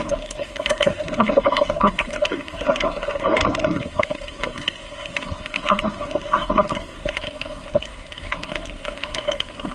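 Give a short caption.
Underwater sound picked up by a submerged action camera during a swim: a steady hum and many scattered short clicks.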